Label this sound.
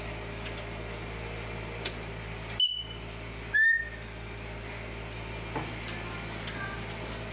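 parrot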